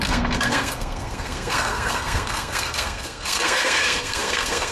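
Handling noises at a table with metal ice buckets: rustling, light knocks and clinks, and a louder rushing noise about three seconds in.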